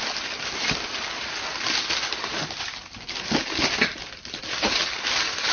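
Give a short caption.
Clear plastic packaging bags crinkling and rustling as bagged fidget toys are handled and swept across a table.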